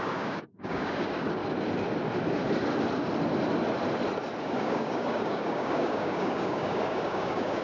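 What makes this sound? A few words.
tram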